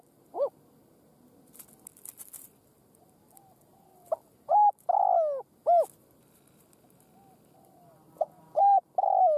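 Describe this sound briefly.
Caged decoy spotted dove cooing.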